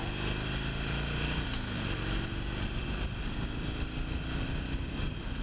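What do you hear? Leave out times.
Harley-Davidson Sportster XL883C's 883 cc air-cooled V-twin pulling away.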